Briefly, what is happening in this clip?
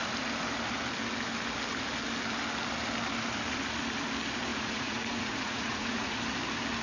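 Steady rushing hiss of a pond fountain aerator's spray falling back onto the water, with a steady low hum underneath.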